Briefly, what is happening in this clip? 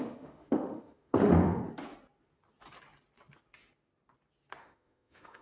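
A string of sudden knocks and thuds at uneven intervals.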